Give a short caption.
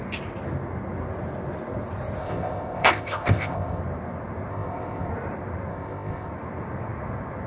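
A steady low outdoor rumble, such as distant traffic.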